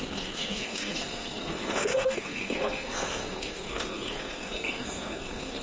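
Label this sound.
insect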